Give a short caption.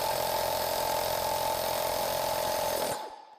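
DeWalt FlexVolt 60V SDS Max rotary hammer drilling a large hole into a concrete block under the tool's own weight.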